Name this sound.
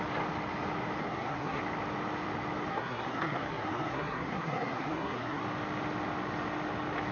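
backhoe loader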